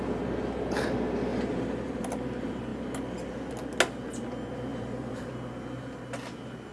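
Steady mechanical hum with a few steady low tones, slowly fading, with one sharp click about three and a half seconds in and a few lighter knocks around it.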